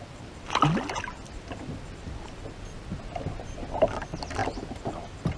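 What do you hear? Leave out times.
Knocks and bumps from an angler moving about on a bass boat's deck and handling his fishing gear.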